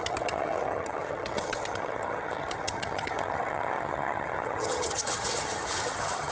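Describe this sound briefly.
English bulldog breathing and snuffling.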